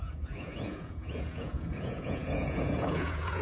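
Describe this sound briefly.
Arrma Kraton EXB 1/5-scale electric RC truck driving across grass, its motor and tyres getting louder as it speeds up. Two sharp knocks.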